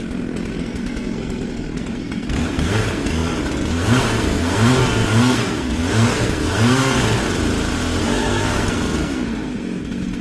Berlin Bürknerstr., backyard window - the end of a tree
Berlin, Bürknerstr.9, my backyard. Workers cutting down a tree. Final cut. It was no a good-looking one, but has been part of my daily view, a place for birds etc., listened many autumns to its falling leaves. Gone, causes me sort of pain. Start of a renovation process. This ol' messy backyard goes antiseptic...
(Sony PCM D50, Primo EM172)